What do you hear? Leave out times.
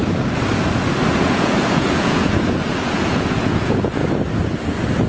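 Rough sea surf breaking and surging over rocks, with strong wind buffeting the microphone.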